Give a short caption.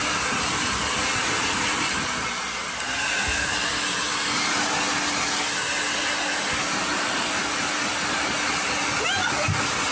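A few thumps and rustles of handling.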